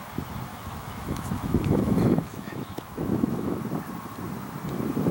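Wind blowing across an outdoor microphone: an uneven low rumble that swells and drops.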